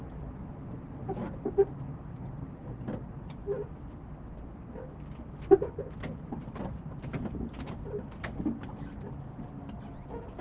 Císařská louka, Pier
I was standing on old wooden pier at Císařská louka. A pier was rocking a bit nervously caused by the small waves. There is a surprise at the middle of the recording...